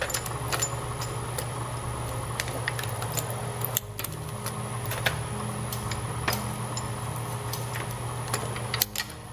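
Twin-shaft shredder running steadily while its cutters grind a hard plastic robotic toy frog, with sharp cracks and snaps of breaking plastic every second or so.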